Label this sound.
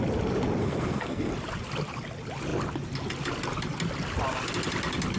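trailer winch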